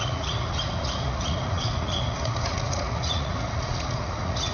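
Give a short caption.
Forest ambience through a nest webcam's microphone: a steady low hum under many short, high chirps from small birds, scattered throughout.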